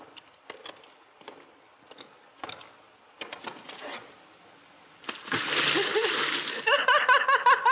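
A man dropping off a rowing boat into shallow river water: a few faint knocks, then a loud splash a little after five seconds in. Laughter in quick repeated bursts follows near the end.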